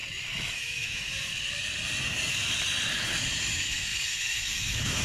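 Zipline trolley pulleys running along the steel cable: a steady whirring hiss that grows gradually louder as the rider picks up speed, with low wind rumble on the microphone building near the end.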